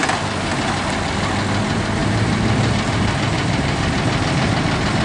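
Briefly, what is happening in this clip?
An engine running steadily at a low, even pitch.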